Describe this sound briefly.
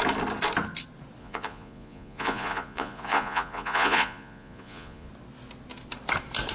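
Socket ratchet with a 13 mm socket clicking in several short runs of rapid clicks, working the bolt of a drive-belt idler pulley, with metal handling clinks between the runs.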